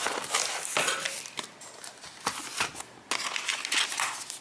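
Cardboard packaging being handled by hand: rustling and light taps, with sharp clicks at the start and about a second in.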